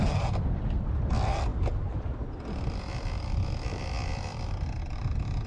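Big-game lever-drag fishing reel, a Shimano Tiagra, buzzing steadily from about two and a half seconds in as a hooked striped marlin runs and takes line against the drag. Underneath is a low rumble of wind on the microphone, and there are two short rushing noises before the buzz starts.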